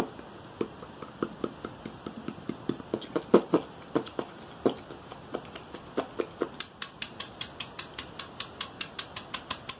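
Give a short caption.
A paintbrush scratched quickly against a rope-wrapped wooden stick for ASMR.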